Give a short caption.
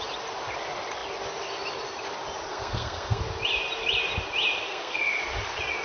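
Outdoor trackside ambience.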